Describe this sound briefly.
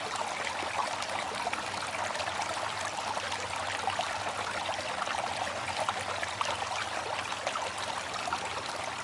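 Flowing water: a soft, steady rush with fine trickling splashes and no deep rumble.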